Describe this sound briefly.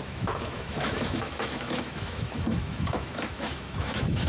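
Hard plastic tool case being handled: a string of clicks, taps and knocks as its latches are snapped shut, with heavier thumps as the case is shifted and turned over on a tile floor.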